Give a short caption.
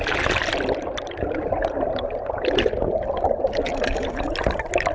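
Muffled rushing and gurgling of river current, heard by a camera held underwater.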